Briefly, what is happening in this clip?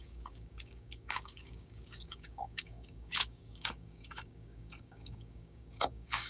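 Hands squishing and kneading blue glitter slime: a run of soft wet clicks and pops, with a few longer rustling scrapes.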